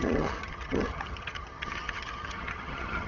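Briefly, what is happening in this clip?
Dirt bike engine revving in short bursts, its pitch climbing with each blip of the throttle, under a steady low rumble of wind on a helmet-mounted microphone, with scattered sharp clicks.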